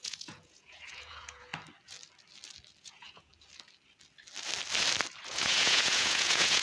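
Crinkling and rustling of a thin plastic strip dangled for a kitten to play with: scattered light crackles at first, then a loud continuous crinkling for the last two to three seconds that cuts off suddenly.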